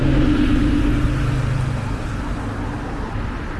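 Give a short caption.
Road traffic on a town street: cars and a van passing close by, over a steady background of traffic noise.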